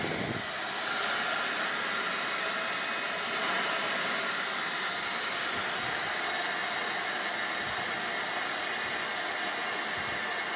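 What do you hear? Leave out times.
Fully assembled turbocharger spinning at high speed on a test bench: a steady rush of air with a thin, high whine above it, as it is run to check that it blows strongly.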